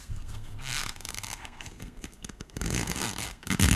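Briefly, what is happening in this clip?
Fingers picking at and peeling the plastic film on a plastic sausage tray, close to the microphone.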